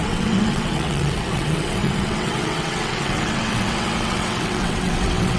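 Loaded heavy truck's engine running steadily as the truck drives slowly onto the weighbridge platform; its low rumble grows a little stronger near the end.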